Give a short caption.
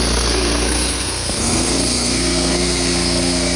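Wood-Mizer LT15 portable band sawmill running, its engine and band blade sawing through a Douglas fir log. The steady machine noise changes abruptly several times.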